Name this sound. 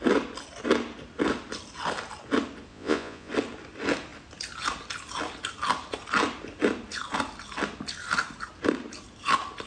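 chewing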